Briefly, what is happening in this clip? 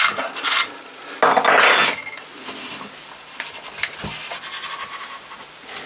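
Metal tools and loose engine parts clinking, rattling and scraping against a Briggs & Stratton Quantum engine's opened crankcase during hand disassembly.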